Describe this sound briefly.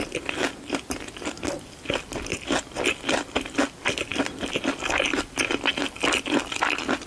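Close-miked chewing of a mouthful of shumai pork dumplings, a dense run of wet mouth clicks.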